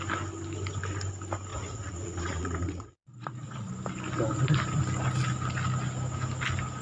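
Footsteps on dry weeds and gravel, with scattered short clicks and rustles, over a steady high-pitched buzz and a low hum. The sound drops out for a moment a little past two and a half seconds in.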